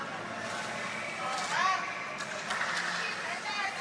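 Shouts of encouragement from a few spectators in a near-empty arena, with several sharp claps between them.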